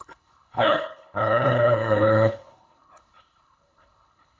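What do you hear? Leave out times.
Agitated dog confronting a cat.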